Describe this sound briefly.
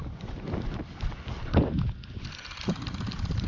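Wind buffeting the microphone and footfalls through dry grass while running.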